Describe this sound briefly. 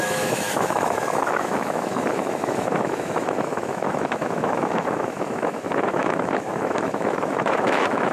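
Motor scooter's small engine running under throttle through a wheelie, mixed with a steady rush of wind noise on the microphone.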